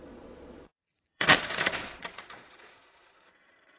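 Coins dropping onto a hard surface: a quick cluster of sharp metallic clinks with high ringing about one and a half seconds in, a few more clinks after it, dying away over the next second or so. A short stretch of faint room tone comes first, cut off abruptly.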